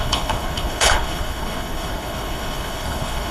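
Computer keyboard being typed on, faint: a few light keystrokes, then one louder key press about half a second in.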